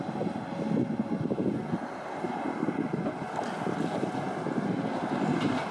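Timberpro TF840B forwarder's diesel engine and crane hydraulics running as the grapple swings and lowers a bundle of long logs into the bunk, with wind buffeting the microphone. A few light knocks come in the second half as the logs are set down.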